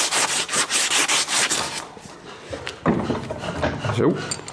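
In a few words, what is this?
sanding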